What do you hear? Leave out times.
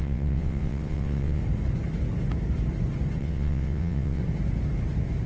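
Steady low rumble of a large container ship passing close by, its engine and hull through the water.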